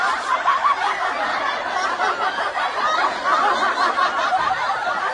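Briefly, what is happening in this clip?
A group of people laughing, many voices overlapping, steady throughout like a laugh track.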